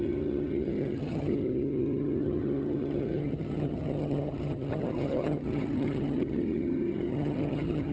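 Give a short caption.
Yamaha Blaster's single-cylinder two-stroke engine revving as the quad is ridden over a dirt trail, its pitch climbing and dropping again and again with the throttle and gear changes.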